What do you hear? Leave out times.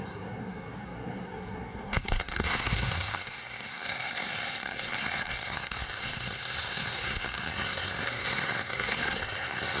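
MIG welder arc on steel.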